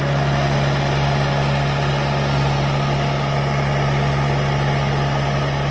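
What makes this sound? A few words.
tractor engine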